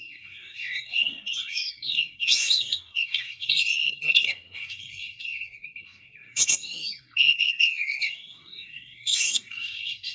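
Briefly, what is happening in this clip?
Male oriental magpie-robin singing non-stop.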